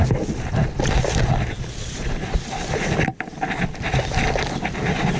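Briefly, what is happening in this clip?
Handling noise on a body-worn camera.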